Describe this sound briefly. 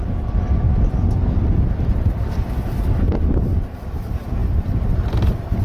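Wind buffeting the microphone of a camera riding on a moving vehicle.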